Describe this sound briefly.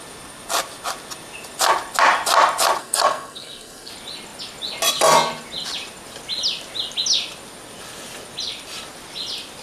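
Kitchen knife chopping banana flower florets on a wooden cutting board.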